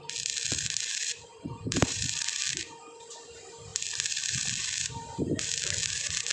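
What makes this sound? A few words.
welding arc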